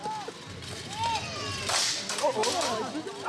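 A single sharp strike about one and a half seconds in as plate-armoured behourd fighters engage, followed by a few lighter knocks, over scattered voices, with a shout of "Allez" near the end.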